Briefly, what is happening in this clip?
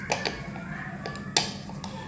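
Hands shaping soft bun dough into balls on a stainless steel plate: a handful of sharp clicks and taps.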